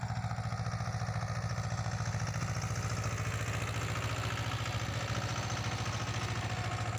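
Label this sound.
tractor engine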